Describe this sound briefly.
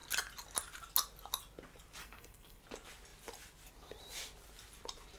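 Close-miked mouth chewing a wad of Hubba Bubba bubble gum.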